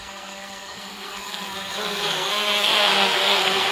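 DJI Mavic Pro quadcopter flying overhead: a steady buzzing propeller whine with a slightly wavering pitch, growing louder about two seconds in.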